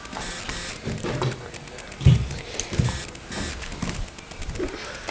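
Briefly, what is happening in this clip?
Camera handling noise: faint rustling with a few soft knocks as a handheld camera is moved about.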